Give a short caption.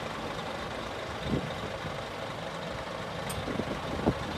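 Truck engine idling steadily.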